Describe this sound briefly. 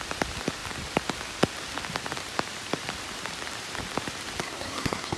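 Rain falling.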